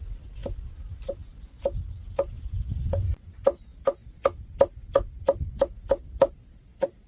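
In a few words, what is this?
chopping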